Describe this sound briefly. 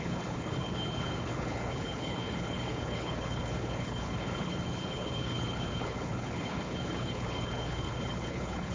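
Skoda W 200 HB CNC floor borer milling a metal block: a steady, loud, dense machining noise from the cutter in the cut and the coolant spray, with a constant high whine and a low hum underneath.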